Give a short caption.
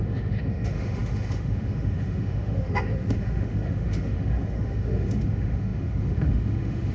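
Outdoor ambience of distant people's voices over a steady low rumble.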